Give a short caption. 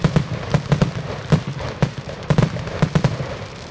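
Multi-shot consumer firework firing a rapid string of shots, each launch and burst a sharp bang with a deep thud.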